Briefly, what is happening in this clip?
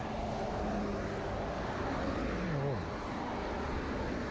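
Road traffic heard from a moving bicycle: a steady rush of wind on the microphone and tyre noise, with cars and trucks passing close alongside.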